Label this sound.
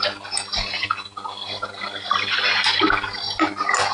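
water bottle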